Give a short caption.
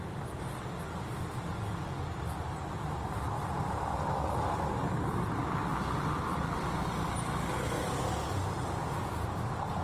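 City street traffic: a steady rumble of passing cars and other vehicles.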